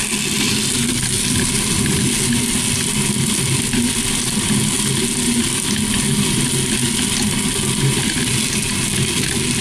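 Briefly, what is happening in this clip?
Electric star-rolling machine turning a plastic bucket: a steady motor hum with a faint whine, under the continuous rattle of small firework star cores tumbling against the bucket wall.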